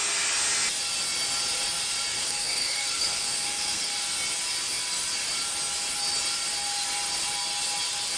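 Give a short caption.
A DeWalt 20V Max cordless circular saw rips a long cut through grooved plywood.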